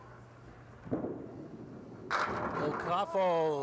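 A candlepin bowling ball rolls down the wooden lane and crashes into the pins about two seconds in, a nine-pin result. Near the end a voice calls out in one long falling cry.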